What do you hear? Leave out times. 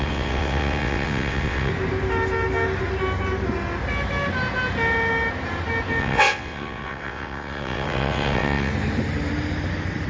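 Heavy trucks in a slow convoy with their diesel engines running, and multi-note air horns sounding short tunes of stepped notes several times.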